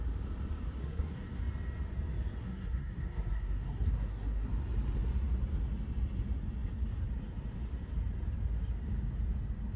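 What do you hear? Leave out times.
A car driving through slow city traffic: a steady low rumble of road and engine noise.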